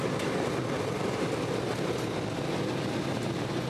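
Jet airliner cabin noise during the takeoff roll: a steady, loud rumble of the engines and the wheels on the runway, heard from inside the cabin.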